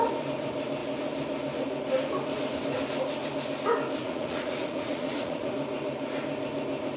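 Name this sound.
dog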